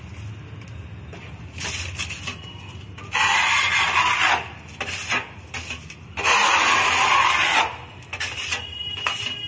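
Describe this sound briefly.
Metal putty knife scraping white wall putty across a rough cement-plastered wall.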